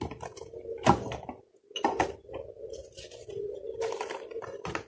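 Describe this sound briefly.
Stationery being handled in a desk drawer: rolls of tape, pens and small items knocking and clicking irregularly as they are picked up and set down, over a faint steady hum.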